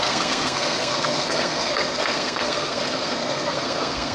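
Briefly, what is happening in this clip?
Pan of chicken wings cooking in soy-sauce gravy, sizzling steadily.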